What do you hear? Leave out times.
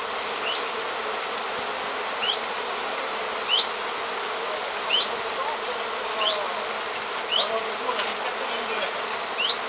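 Many bees foraging on flowers, a faint steady hum.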